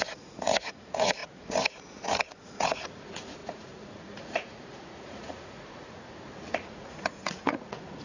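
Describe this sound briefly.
A kitchen knife working a fresh onion: first scraping and cutting at it as it is peeled in the hand.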